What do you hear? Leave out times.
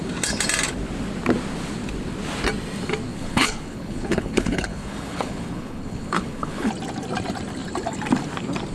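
Metal camp cookware clinking and knocking as pots, lids and a small kettle are handled, over a steady rushing noise.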